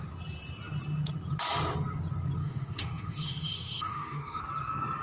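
Hand pruning shears snipping brinjal (eggplant) stems among the leaves: a few sharp clicks, with one louder snap and rustle about a second in.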